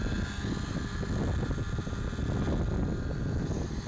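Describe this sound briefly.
Radio-controlled helicopter flying 3D aerobatic manoeuvres.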